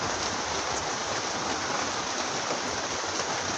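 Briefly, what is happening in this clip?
Steady heavy rain falling, an even hiss with a few sharp clicks over it.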